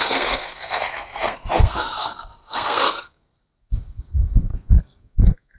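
Dry leaf litter and cassava debris crunching and rustling as harvested cassava roots are handled, for about three seconds. A few dull thumps follow near the end.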